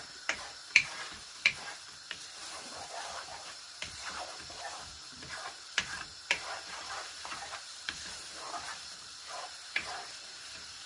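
Wooden spatula stirring scrambled eggs with mushrooms and onion in a non-stick wok, knocking and scraping against the pan in irregular sharp clicks, over faint frying.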